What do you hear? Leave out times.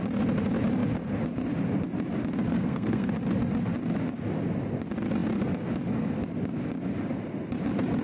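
Aerial fireworks display firing a dense, continuous barrage of shell launches and bursts: a rapid, unbroken stream of bangs and crackling.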